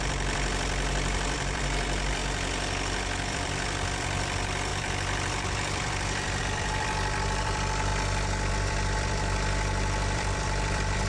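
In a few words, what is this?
diesel engine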